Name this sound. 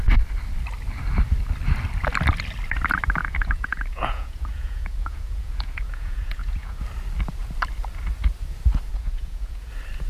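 water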